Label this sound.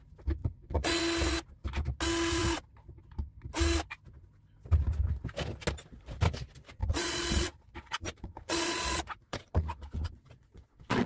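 cordless drill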